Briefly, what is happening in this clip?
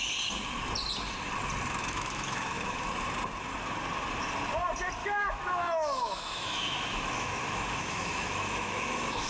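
Go-kart engines heard onboard.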